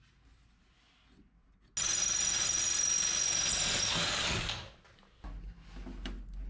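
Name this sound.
drill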